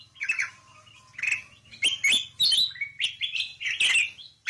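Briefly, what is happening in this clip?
Ruby-throated bulbuls (kutilang emas) calling noisily: a dense run of short, chirping calls.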